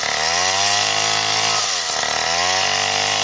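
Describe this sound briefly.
Stihl MS 070 two-stroke chainsaw running at full throttle while cutting lengthwise through a log.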